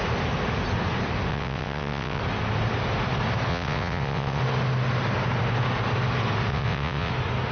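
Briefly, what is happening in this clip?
City street traffic.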